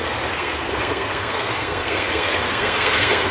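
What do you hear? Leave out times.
A train rolling past, steel wheels on rail.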